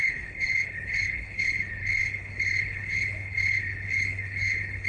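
Cricket chirping in a steady rhythm, about two short high-pitched chirps a second, over a faint low hum.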